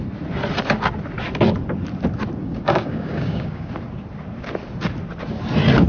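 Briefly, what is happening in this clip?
Wooden plank panel knocked and thumped against sled and gear as it is lifted and loaded, with scattered knocks and a few heavier thumps.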